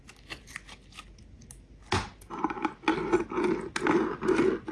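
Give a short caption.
Clear glitter slime squeezed and stretched by hand, giving sticky crackles and pops in scattered runs, with a quiet pause in between.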